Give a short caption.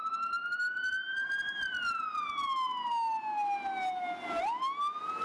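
Fire engine siren wailing in repeated cycles, each rising quickly and falling more slowly.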